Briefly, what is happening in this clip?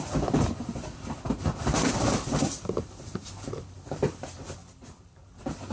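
A dog and a rooster scuffling on a leather couch.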